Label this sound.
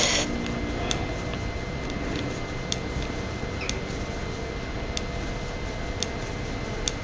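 knitting needles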